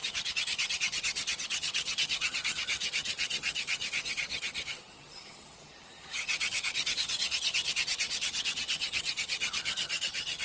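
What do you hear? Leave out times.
Wooden hand-drill spindle spun back and forth between the palms, grinding into a wooden fireboard to make fire by friction.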